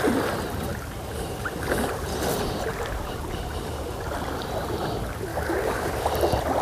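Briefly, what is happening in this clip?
Small waves lapping gently at the water's edge in an irregular, soft wash.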